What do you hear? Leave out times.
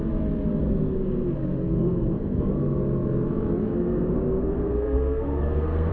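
Sport motorcycle engine heard from the rider's seat, with wind rush.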